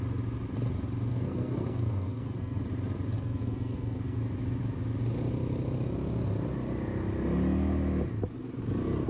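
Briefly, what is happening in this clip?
ATV (quad bike) engine running steadily at low trail speed.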